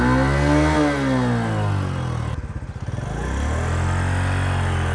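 Honda CD 70's small single-cylinder four-stroke engine revved once: the pitch rises for about a second, falls away over the next second and a half, then settles to steady, lower running.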